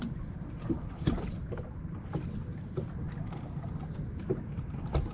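Steady low rumble of wind on the microphone and water around a small boat on open water, with a few scattered light clicks and knocks.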